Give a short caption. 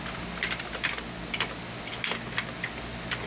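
Typing on a computer keyboard: irregular clusters of key clicks.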